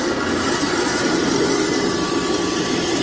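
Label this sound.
combine harvester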